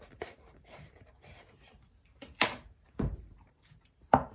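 A few sudden knocks on a wooden cutting board as a chiffon cake is worked off the base of its tube pan: a sharp knock, a dull thud, then a louder sharp knock in the second half, with faint handling sounds before them.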